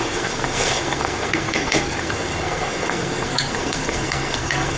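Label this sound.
pots and utensils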